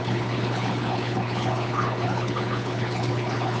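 Steady background noise in a small room: an even hiss with a low, constant hum underneath, and no distinct events.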